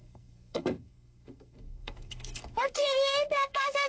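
A few soft clicks and a single knock, then from about three seconds in a loud, high-pitched voice held on one long note, broken off several times by brief gaps.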